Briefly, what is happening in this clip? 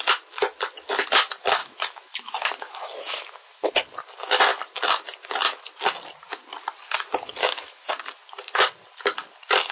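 Close-miked crunching and chewing of strawberry tanghulu: the hard candied sugar shell on large Kingsberry strawberries cracks in quick, crisp crackles between bites.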